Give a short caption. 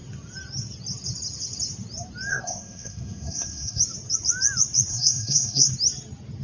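Spotted dove's wings flapping in a short flurry as it takes off, just after a single sharp knock. Rapid high trills recur.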